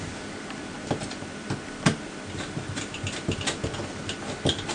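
Precision T5 Torx screwdriver driving tiny screws into a smartphone's plastic casing: faint, irregular light clicks and ticks as the bit turns and seats in the screw heads.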